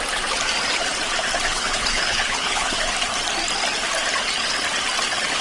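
Steady sound of running water, like a flowing stream, with faint short high chirps recurring every second or so.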